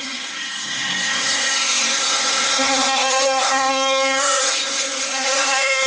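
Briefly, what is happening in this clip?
Oscillating multi-tool cutting an outlet-box opening in a kitchen cabinet panel: a steady buzzing whine with a rough cutting noise.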